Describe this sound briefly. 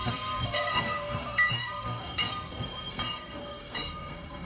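Steam train in motion: steam hissing.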